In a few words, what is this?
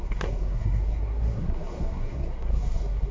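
turn signal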